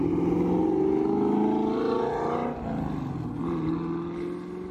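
2016 Chevrolet Camaro SS's 6.2-litre V8 accelerating past, its engine note rising. The note drops briefly about two and a half seconds in, then climbs again and fades away near the end.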